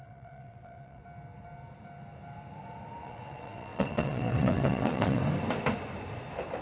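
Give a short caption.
Level-crossing warning signal sounding steadily while Toden Arakawa Line trams pass.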